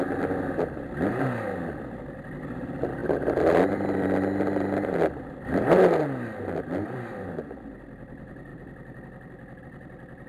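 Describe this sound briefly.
1991 Yamaha FZR1000's inline-four engine on a slow ride.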